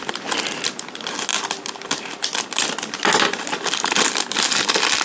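Shiny black plastic blind bag crinkling irregularly as hands handle it and pull it open, with a few louder crackles about two and a half and four seconds in.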